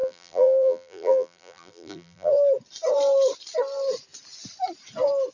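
A hunting dog barking in a run of short, evenly pitched barks at a paca's burrow, with a brief pause about one and a half seconds in and a louder, higher-pitched cry near the end.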